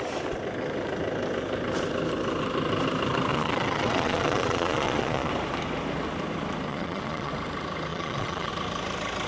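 A motorhome's engine running as it drives slowly past on a dirt track. It grows louder as it nears, then slowly fades as it moves away.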